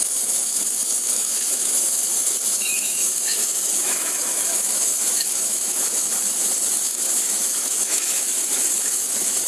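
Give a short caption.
Steady machinery noise of a spiral pipe welding line during submerged arc welding of the outside seam: an even, constant hiss over running machinery.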